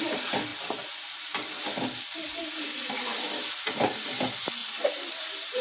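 Paneer cubes being stirred into a sizzling tomato-onion masala in a kadai, with a steady sizzle under it. A steel spatula scrapes and clinks against the pan several times.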